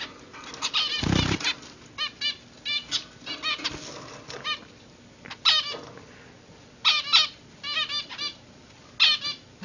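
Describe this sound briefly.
Zebra finches calling: clusters of short, quickly repeated beeping calls.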